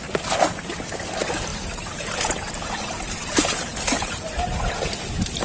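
Shallow muddy water splashing and trickling as hands scoop inside a net and lift it, with scattered small splashes and drips.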